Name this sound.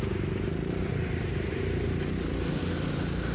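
vehicle engine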